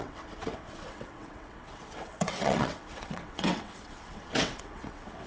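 Cardboard packaging being handled: rustling and scraping about two and a half seconds in, then two sharp knocks about a second apart, as a headphone box is pulled out of a cardboard shipping box.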